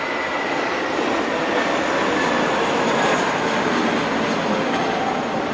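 Loud rushing roar of a passing vehicle, swelling and easing off, with a faint whine that slowly falls in pitch.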